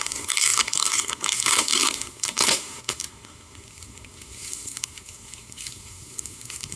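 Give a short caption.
A plastic container clicks open.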